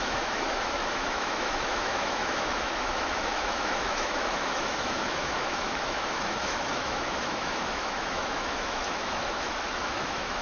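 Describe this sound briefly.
Steady rain falling.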